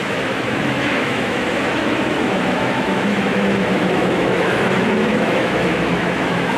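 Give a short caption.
Steady rushing background noise, as of a fan or ventilation, with faint low murmuring here and there.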